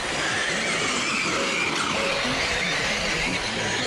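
Radio-controlled model race cars running around the track: a high motor whine that rises and falls in pitch as the cars accelerate and brake through the corners, over tyre noise.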